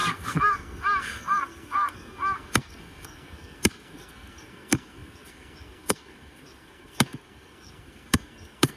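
A crow cawing in a quick run of repeated calls, then sharp knocks about once a second as a hatchet with a stick of wood set on its blade is knocked down against stone paving, splitting the stick for kindling.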